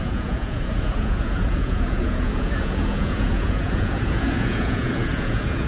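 City street traffic: vehicle engines and tyres making a steady low rumble, a little louder from about half a second in.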